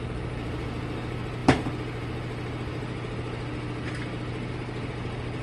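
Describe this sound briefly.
A handful of light metallic clicks and clinks as small valve parts are handled and set into the bores of an aluminum 4L60E transmission valve body.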